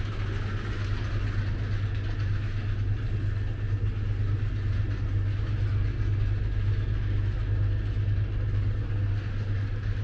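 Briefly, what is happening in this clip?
Steady background noise of a large supermarket: a constant low hum with a hiss above it.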